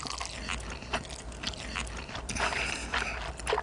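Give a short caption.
A person slurping mouthfuls of wide, sauce-coated Carbo Buldak stir-fried noodles and chewing them wetly, with many short, sharp slurps and smacks.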